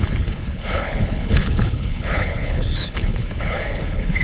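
Wind rumbling on the microphone of a cyclocross bike ridden hard through wet, muddy ground, with the rider's heavy breathing repeating about every second and a half. A brief high squeak about three seconds in.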